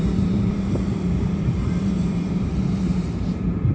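Machinery of the moored Hurtigruten ship Maud running, a steady low hum with a constant drone over a rumbling bed.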